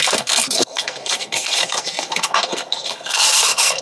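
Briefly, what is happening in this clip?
Cardboard perfume box being opened and the bottle inside its clear plastic bag slid out: irregular rustling and crinkling of paper and plastic.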